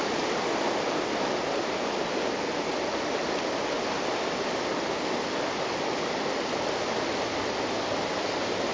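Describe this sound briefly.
Steady rushing of a wide, fast river riffle, heavy water breaking in white waves over a stony bed.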